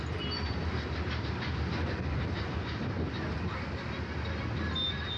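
Bus engine running steadily with road and wind noise as the bus drives along, heard from inside the cabin by an open window.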